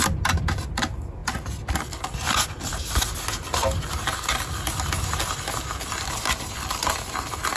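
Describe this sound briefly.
Small plastic spoon stirring and whipping a DIY candy mix in a plastic tray: rapid scraping and clicking of plastic on plastic as the mix turns into a thick foam.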